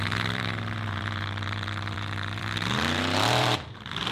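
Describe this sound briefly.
Formula offroad buggy engine revving hard again and again, its pitch climbing and falling with the throttle.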